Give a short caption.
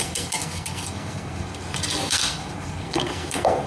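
Egg mixture being beaten with cutlery in a dish.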